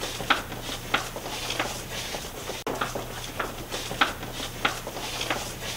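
Footsteps on a hard floor, a step every half second or so, over a low steady hum.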